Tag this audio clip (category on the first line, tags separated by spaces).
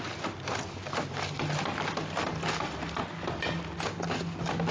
Soundscapes > Urban
bang construction field-recording hammer loud noisy roofing urban